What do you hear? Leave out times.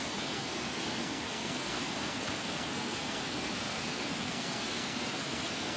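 Waterfall: water pouring down steadily in a dense, even rush.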